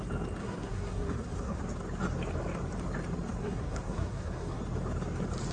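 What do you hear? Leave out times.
Young rabbits chewing and nibbling dry hay close to the microphone: a run of small crackly crunches and rustles over a steady low hum.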